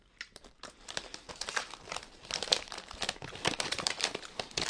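Snack bag of Tuc Baked Bites crackers crinkling and crackling as it is handled, starting about half a second in and growing busier.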